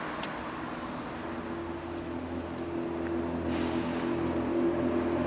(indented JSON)
{
  "title": "Fullmoon Nachtspaziergang Part IV",
  "date": "2010-10-23 22:26:00",
  "description": "Fullmoon on Istanbul, walking uphill to Şişli passıng the mysterious empty blue skyskrapers, shadowing a bit of silence into the street.",
  "latitude": "41.06",
  "longitude": "28.99",
  "altitude": "80",
  "timezone": "Europe/Istanbul"
}